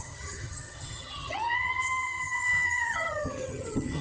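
A child's long, high-pitched yell while going down a slide. It starts about one and a half seconds in, holds one pitch for well over a second, then drops and slides lower in pitch as it ends near the finish. Low thumps and knocks sound underneath.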